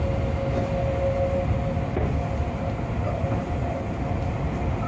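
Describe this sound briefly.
Running noise inside a Seibu 40000-series commuter car.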